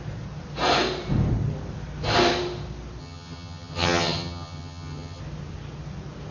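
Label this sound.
breathing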